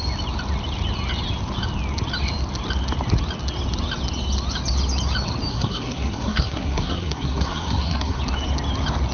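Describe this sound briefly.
Wood duck ducklings peeping: many short, high peeps scattered all through, over a steady low background rumble.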